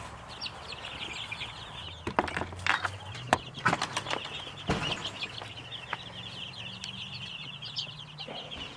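A flock of young chickens peeping steadily in a high, rapid chatter. Several sharp knocks and rustles come between about two and four and a half seconds in, as the coop's wooden frame and plastic sheeting are handled.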